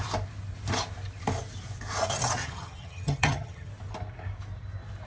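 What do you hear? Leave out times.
Steel spatula scraping and knocking against a kadhai while peanuts are stirred through thick melted jaggery.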